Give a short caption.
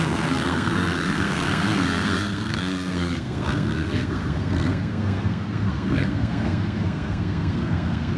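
A pack of MX2 motocross bikes at full throttle racing past, many engines revving at once in a dense, jumbled drone.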